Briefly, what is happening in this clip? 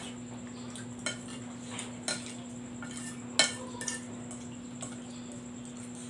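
Metal fork and spoon clinking and scraping against a glass plate while eating noodles: a few scattered light clicks.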